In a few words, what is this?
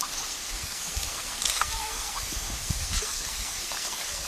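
water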